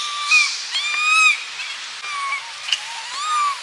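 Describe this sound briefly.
Baby long-tailed macaque crying for its mother to nurse: a string of short, high, arching coos, one after another.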